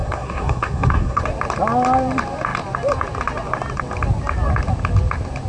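Indistinct voices of players calling out across an open softball field, with many short faint ticks throughout.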